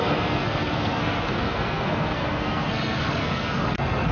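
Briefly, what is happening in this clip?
Wind buffeting the microphone over a steady low rumble.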